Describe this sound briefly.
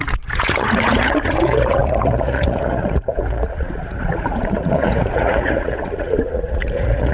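Underwater sound of a swimming pool heard through a submerged camera: muffled churning and gurgling of water and bubbles as a swimmer kicks with fins, with a steady tone underneath.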